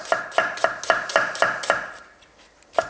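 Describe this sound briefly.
Chef's knife slicing a brown onion on a thick wooden chopping board.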